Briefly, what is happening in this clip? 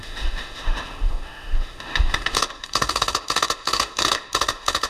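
Paintball markers firing.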